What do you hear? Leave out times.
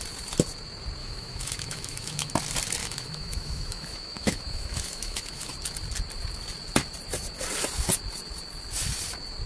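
Plastic packaging bags crinkling and rustling as they are handled and pulled out of a cardboard TV box, with scattered light knocks and taps against the cardboard and foam.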